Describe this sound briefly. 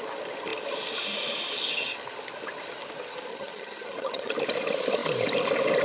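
Scuba diver breathing through a regulator underwater: a short hiss on each inhale.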